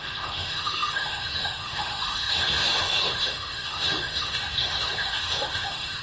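Water sloshing and gurgling in the sewer below, heard up through a bathroom floor drain, swelling louder about two and a half seconds in.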